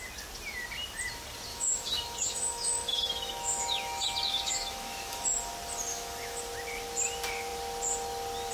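Small birds chirping and singing in short, repeated calls, some gliding in pitch, over a soft chord of several held tones.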